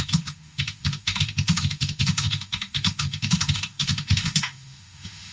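Rapid typing on a computer keyboard: a quick run of key clicks that stops about four and a half seconds in.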